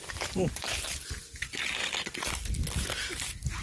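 Footsteps crunching in snow, with rustling and a few sharp crackles, denser in the second half.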